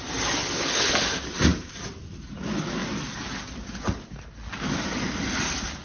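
Heavy cardboard chainsaw box being turned over on a wooden floor: cardboard and plastic wrap scraping and rustling, with a dull thump about one and a half seconds in and a lighter knock a little past the middle.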